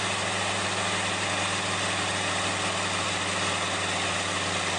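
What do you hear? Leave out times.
Bristol Hercules twin-row radial aircraft engine running with its propeller turning.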